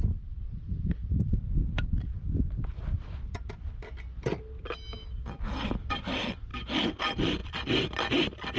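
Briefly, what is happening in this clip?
Hoof nippers give a few sharp snips on an overgrown horse hoof.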